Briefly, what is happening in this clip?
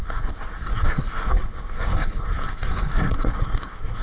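Mountain bike descending a rough dirt forest trail, heard through an onboard action camera: a constant rumble of wind and tyres on dirt, with rattles and knocks from the bike over roots and bumps.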